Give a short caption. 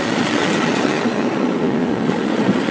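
Passenger coaches of a train hauled by an EP07 electric locomotive rolling past.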